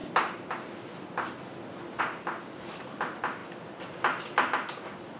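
Chalk writing on a blackboard: a string of irregular short taps and scratches as the chalk strikes and drags across the board.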